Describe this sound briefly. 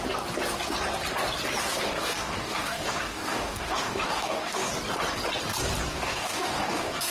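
Dogs lapping milk from steel bowls: a continuous wet lapping, with scattered sharp clicks.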